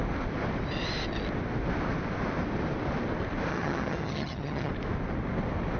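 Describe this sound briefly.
Loud rushing wind noise from air streaming past the microphone of a camera mounted under the wing of a radio-controlled glider in flight.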